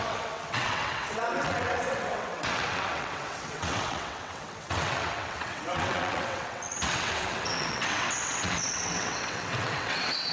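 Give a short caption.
Basketball bouncing and being dribbled on a wooden gym floor during a game, repeated thuds throughout, with players shouting in the reverberant hall.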